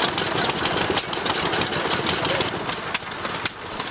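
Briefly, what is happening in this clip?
Several vintage stationary engines running together, a fast, busy clatter of firing and mechanical knocks.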